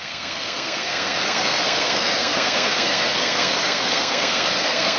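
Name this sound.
waterfall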